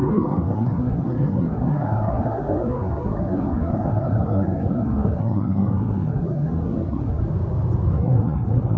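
Jet aircraft engine noise: a loud, steady low rumble with slow swells in its tone.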